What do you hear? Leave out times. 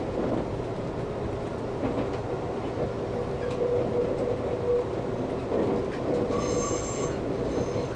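Nankai 30000 series electric train running on curving mountain track, heard from inside the driver's cab: a steady rumble of wheels on rail with a running hum, and short high wheel squeals several times on the curves.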